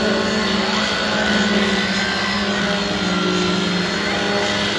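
Eachine E129 mini RC helicopter's electric motors and rotors whining steadily in flight, the pitch drifting slightly up and down, with wind on the microphone.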